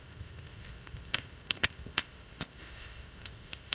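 A small flathead screwdriver working the screw of a screw-terminal block on a DC barrel-jack adapter: a few faint, sharp clicks and ticks of metal on the terminal as the wire is clamped, in two small clusters, over a low steady hum.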